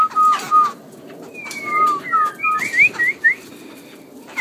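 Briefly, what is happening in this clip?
A caged songbird sings a long run of short, clear whistled notes that slide up or down, some repeated in quick series.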